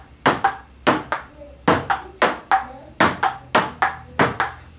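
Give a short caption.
Table tennis rally.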